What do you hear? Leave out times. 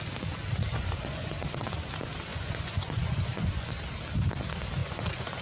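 Steady rain falling on forest leaves, with many separate drops ticking sharply over a low rumble.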